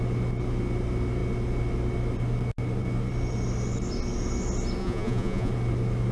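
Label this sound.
mechanical hum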